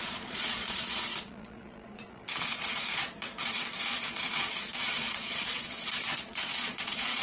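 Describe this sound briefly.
Electric arc welding on a steel scooter frame.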